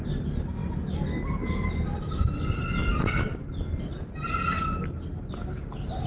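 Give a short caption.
Birds chirping and calling, with short whistled notes, and a few sharp clicks.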